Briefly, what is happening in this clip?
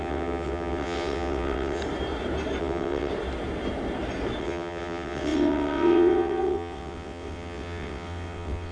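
Pair of DRS Class 68 diesel locomotives hauling a train past with engines running steadily.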